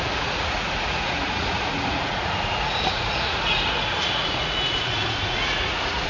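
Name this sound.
rain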